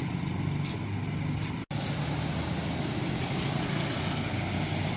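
Diesel locomotive engine idling with a steady low hum, broken off for an instant about two seconds in.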